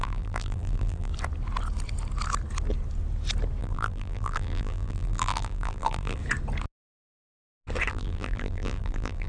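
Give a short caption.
Close-miked eating sounds of two people biting and chewing chocolate-coated ice cream bars, played backwards: dense crackly bites and chewing over a steady low hum.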